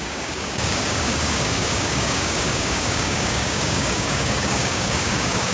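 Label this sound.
waterfall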